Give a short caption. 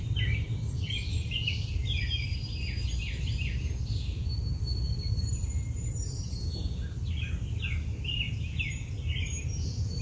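Several songbirds chirping and singing in repeated quick phrases, with short high whistled notes, over a low steady rumble.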